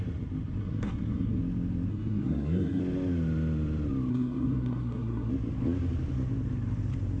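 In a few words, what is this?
motorcycle engine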